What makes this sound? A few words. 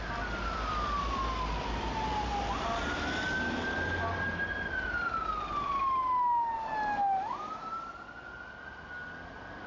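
police siren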